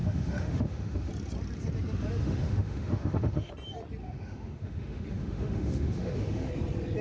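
Vehicle engine and road rumble heard from inside the vehicle, with voices over it; the rumble eases about halfway through.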